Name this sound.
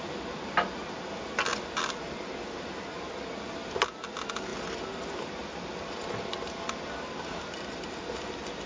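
pliers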